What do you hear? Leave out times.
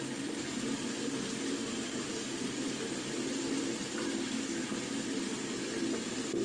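Bathroom faucet running steadily into a sink basin.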